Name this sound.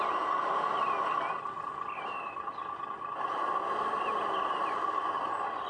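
RC truck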